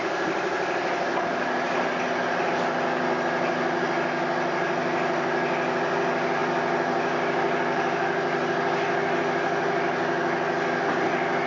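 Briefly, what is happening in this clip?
Steady hum of a magnetic particle inspection machine running, with several steady tones and a couple of faint clicks.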